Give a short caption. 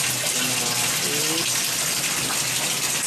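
Water running and splashing steadily in live seafood display tanks, a continuous rush with faint voices in the background.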